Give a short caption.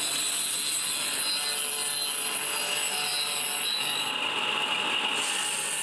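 Woodworking machinery, such as power saws, running and cutting wood and board: a steady, dense mechanical noise with a faint high whine, its character changing abruptly a few times.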